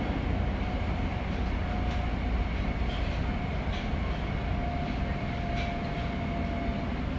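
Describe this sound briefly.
Tokyo Metro 02 series subway train running through the tunnel, heard inside the car: a steady rumble of wheels on rail with a motor whine that slowly sinks in pitch, and scattered sharp clicks from the track.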